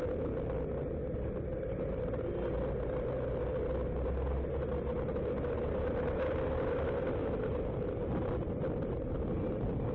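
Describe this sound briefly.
Suzuki Burgman scooter under way in traffic: steady wind noise on the microphone over the scooter's running and road rumble.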